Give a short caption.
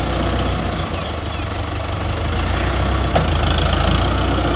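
Fiat 640 tractor's four-cylinder diesel engine running steadily as the tractor pushes and levels dirt with its front blade.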